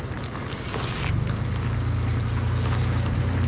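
Low, steady engine rumble of a vehicle on the street, swelling about a second in and holding, with faint scratches of sidewalk chalk drawn across concrete.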